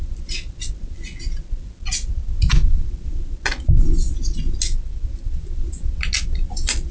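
Baseball cards being handled and set down on a table: scattered light clicks and ticks of card stock, with two louder knocks about two and a half and three and a half seconds in.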